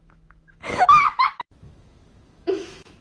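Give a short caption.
A person laughing in loud bursts, with a run of short quick giggles in between.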